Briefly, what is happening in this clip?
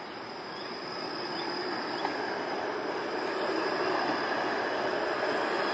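Bombardier Flexity Outlook low-floor streetcar passing on its rails, its steel wheels squealing in high steady tones over a hum of street noise.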